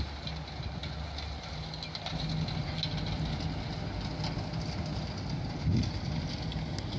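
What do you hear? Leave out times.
Steady low engine drone across the harbour water, with faint crackling over it.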